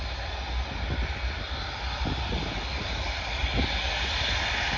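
Antonov An-124's four turbofan engines at takeoff power during the takeoff roll, heard from a distance as a steady rushing jet noise. Under it runs a low, irregular, gusty rumble.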